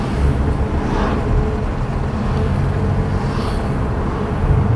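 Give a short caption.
City road traffic noise while driving.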